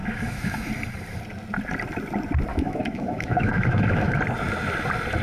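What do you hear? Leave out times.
Muffled underwater sound of a scuba diver breathing through a regulator.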